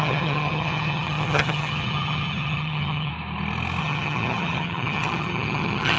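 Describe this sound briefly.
Sonalika RX 47 4WD tractor's diesel engine working under load as it hauls a loaded trolley through mud.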